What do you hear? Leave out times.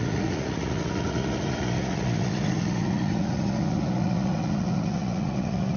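1977 New Holland Clayson S1540 combine harvester running steadily while harvesting winter barley.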